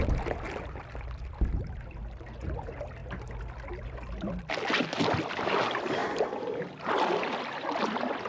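Water sloshing and splashing against the pontoon boat's hull, with a low rumble underneath. About four and a half seconds in it gives way to louder, irregular rustling and scraping of clothing and gear handled close to the microphone.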